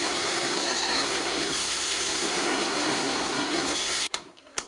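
Pillar drill running a cutter that mills a flat on the edge of a bronze cylinder end cover: a steady machining whirr with a cutting note that swells and fades. It stops abruptly near the end, followed by a couple of faint clicks.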